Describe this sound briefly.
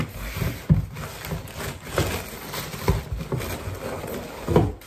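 Cardboard shoebox lid lifted off and tissue paper rustling and crinkling as new trainers are unboxed, with a few light knocks of cardboard.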